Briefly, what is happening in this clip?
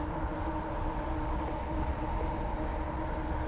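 RadRover fat-tire e-bike rolling steadily along a paved trail: a steady whine from the bike, over wind rumble on the microphone.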